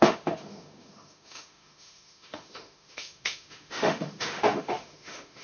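Scattered light clicks and taps of hands handling a wooden paint stir stick, plastic mixing cup and small spray-gun parts on a workbench: a few quick taps at the start, a brief lull, then a cluster of louder taps.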